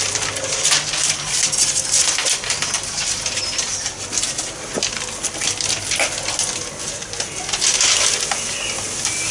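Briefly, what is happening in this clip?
Cut paper stencil sheets rustling and crackling as they are handled and peeled off a spray-painted board.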